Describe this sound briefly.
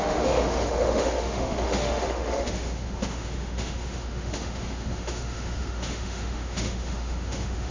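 Train running on the rails.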